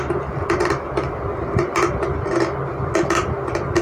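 Fabric scissors snipping through cloth to cut a curved armhole: a run of irregular, sharp snips, several a second.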